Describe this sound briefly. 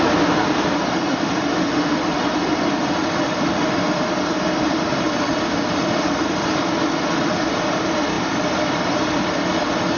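Electric locomotive running steadily at a standstill.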